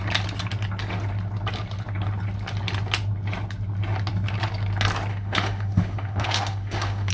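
Sauce bubbling and popping in a frying pan around cooked mussels that have all opened, an uneven run of small crackles and pops. A steady low hum runs underneath.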